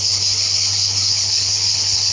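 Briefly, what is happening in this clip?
Insects chirring in a steady, high, fast-pulsing chorus. Under it.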